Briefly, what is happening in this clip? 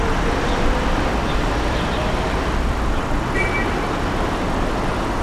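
Steady road noise from a moving car in traffic.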